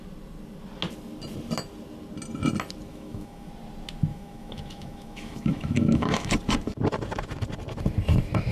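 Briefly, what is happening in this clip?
Small metal screws and sleeves being handled and a small screwdriver driving screws into a knife's stabilized-birch handle scales: scattered light clicks and scrapes.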